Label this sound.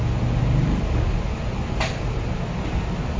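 machine hum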